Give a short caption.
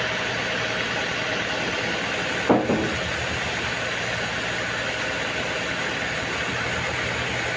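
Sawmill band saw running steadily and cutting through a mahogany log.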